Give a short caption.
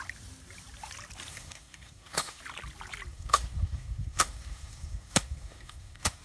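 Water sloshing and splashing.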